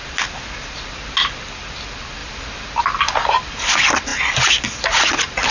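Casino chips clacking as bets are picked up and restacked, a few separate sharp clicks at first, then a busier run of clicks and short slides about three seconds in as playing cards are dealt from the shoe onto the felt.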